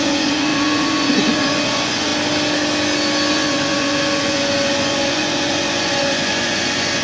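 CNC wood router running a cut: a steady whine from the spindle over a constant rushing machine noise.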